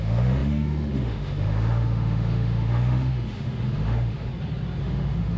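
Rock buggy engine working over trail rocks, its revs blipping up and falling back about half a second in and again, more gently, around three and four seconds in, between stretches of steady running.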